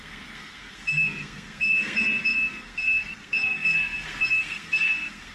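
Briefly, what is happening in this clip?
Touchscreen control panel of a planetary centrifugal mixer beeping as its keypad keys are tapped.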